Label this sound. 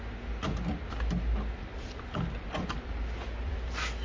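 inkjet printer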